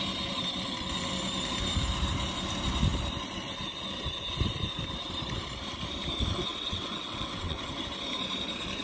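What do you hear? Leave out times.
Battery-powered ride-on toy car, a Nissan GT-R replica, driving along: its electric drive motors and gearboxes give a steady whine, while its wheels rumble over the asphalt with a few brief knocks.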